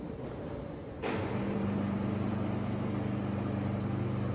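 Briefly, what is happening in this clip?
Crane machinery lifting a packed machine on a strap.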